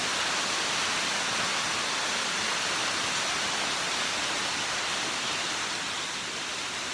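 A fast-flowing river rushing steadily, getting a little quieter about two-thirds of the way through.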